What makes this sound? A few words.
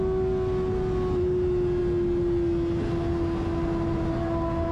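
motorcycle engine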